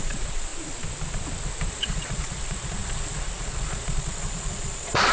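Steady high-pitched chirring of insects over a low rumble, then a single sharp knock near the end.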